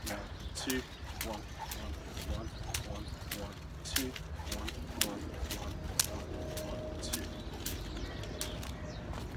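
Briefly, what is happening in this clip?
Skipping rope swung in side swings.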